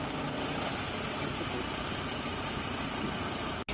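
A vehicle engine idling steadily, an even low running hum with no change in speed.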